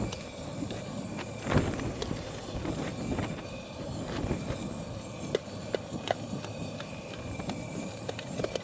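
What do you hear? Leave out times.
Gas burner running with a steady rushing hiss, with knife and fork clicking against a plate now and then.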